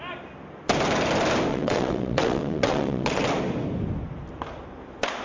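Staged battle gunfire and effects charges on a film set. A run of about five loud bangs roughly half a second apart begins about half a second in, with continuous noise between them, followed by a few scattered sharper bangs near the end.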